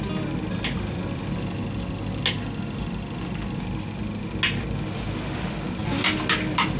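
Metal spoon clinking against a glass jar as a thick spread is scooped out and dabbed onto a sponge cake layer. Single sharp clinks come a few seconds apart, then three in quick succession near the end.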